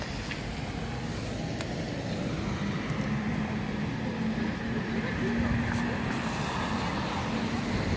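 Steady city street traffic noise: vehicle engines and tyres on a wet road, with a low engine hum holding steady through most of it.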